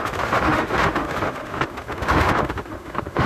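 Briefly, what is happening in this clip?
Wind buffeting the microphone over the rumble of a moving vehicle, heard from its open back.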